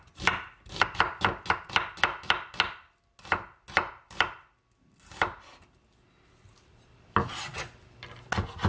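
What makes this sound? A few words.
knife chopping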